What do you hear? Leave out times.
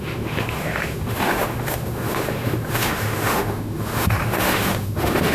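Clothes rustling and handling noise as a baby doll is dressed.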